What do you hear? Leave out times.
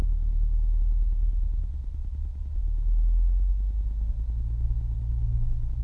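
Car driving on a highway, heard from inside the cabin: a steady low rumble of engine and road noise that swells and dips.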